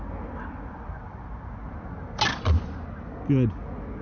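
Japanese longbow (yumi) shot from full draw: the string is released about two and a half seconds in with a sharp, loud crack, followed a moment later by a second, duller knock.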